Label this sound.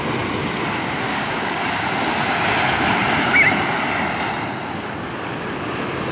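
ocean waves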